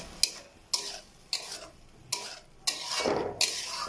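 Metal spatula stirring a thick tomato and chicken mixture in a metal pan: several sharp taps against the pan, roughly every half second, and a scraping rasp a little past three seconds in.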